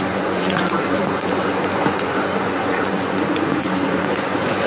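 Computer keyboard keys pressed one at a time: about half a dozen separate, irregularly spaced clicks over a faint steady low hum.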